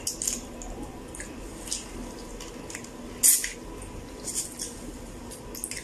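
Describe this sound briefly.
Wet mouth sounds of eating shrimp by hand: scattered short smacks and slurps.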